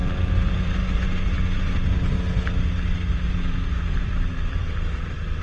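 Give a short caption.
Can-Am Spyder F3-S three-wheeled motorcycle's three-cylinder engine heard from the rider's seat.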